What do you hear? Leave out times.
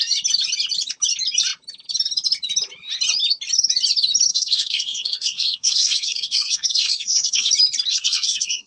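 Several caged finches singing and twittering in a dense, rapid, high-pitched jumble.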